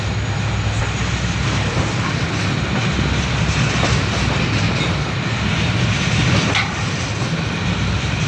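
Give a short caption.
Freight train wagons rolling past: a steady rumble of steel wheels on the rails with clatter, and a few sharp clicks along the way.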